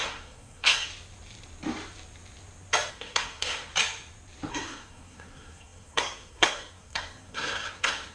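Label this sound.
trowel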